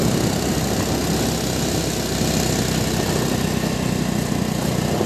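Wind buffeting the phone microphone while riding a motorcycle, with the engine running steadily underneath.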